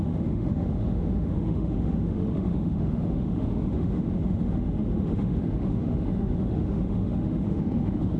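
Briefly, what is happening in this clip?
Boeing 737-800's CFM56-7B turbofan engines at take-off thrust, heard from inside the cabin over the wing, with the wheels rolling fast on the runway during the take-off roll. A steady, deep, even noise that neither rises nor falls.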